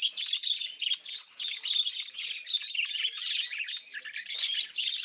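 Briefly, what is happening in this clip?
A flock of budgerigars chattering and chirping all together, a dense, continuous warble of many birds at once, dropping off briefly a couple of times.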